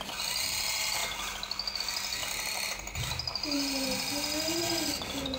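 Small robot's electric gear motors whining as it drives and turns, in two stretches, the pitch shifting up and down as it moves.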